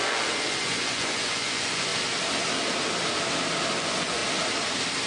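Single-motor high-velocity pet dryer (Metro Air Force Quick Draw) running on high: a steady, loud rush of unheated air that blows out and dries a Pomeranian's undercoat.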